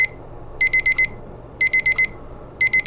Sound effects > Objects / House appliances
ALRMClok-Blue Snowball Microphone, CU Travel Alarm Clock, Beeping In Various Intensities, Speeds Nicholas Judy TDC
A travel alarm clock beeping in various intensities and speeds.
alarm, beeping, Blue-brand, Blue-Snowball, clock, intensities, speeds, travel, various